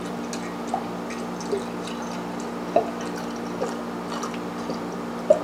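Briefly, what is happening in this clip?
Diesel fuel trickling from a hose into a glass beaker, with a few small drips and plops, over a steady low hum.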